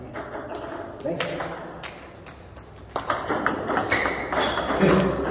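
Table tennis ball in play, served and returned: a series of short sharp clicks as it strikes the bats and bounces on the table, coming more often from about three seconds in.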